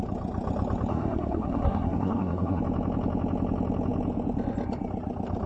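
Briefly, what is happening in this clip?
Small tractor's engine running steadily while driving, heard from the driver's seat.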